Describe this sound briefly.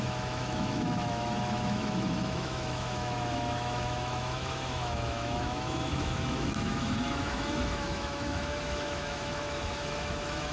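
An engine running steadily, its pitch wavering slowly up and down, over a lower steady hum.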